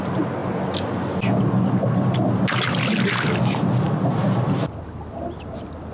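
Electric trolling motor on a bass boat humming steadily, with a sharp click just after the start and a rush of noise lasting about a second around two and a half seconds in. The hum drops away abruptly about four and a half seconds in, leaving a quieter background.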